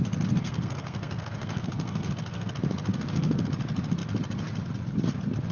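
Motor vehicle engine running steadily, a low rumble that swells and fades, with a rapid even pulse. One sharp knock about two and a half seconds in.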